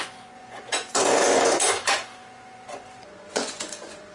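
Pencil scratching marks onto beech wood along a rule, with light taps of the rule and pencil on the wood. One longer stroke lasts about a second, with shorter ones before and after.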